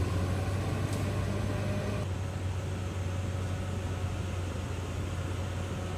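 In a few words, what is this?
bulldozer engine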